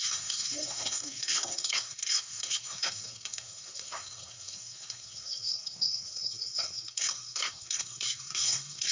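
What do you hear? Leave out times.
Chopped onion and garlic sizzling in hot oil in a wok, with a metal spatula scraping and knocking against the pan in quick repeated strokes as it stirs.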